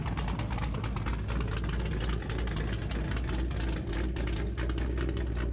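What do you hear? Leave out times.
A car engine idling steadily, low-pitched, with people talking in the background.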